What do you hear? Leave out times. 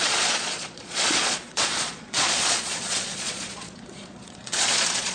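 Thin plastic grocery bags and packaging rustling and crinkling as groceries are unpacked by hand, in irregular bursts with short pauses.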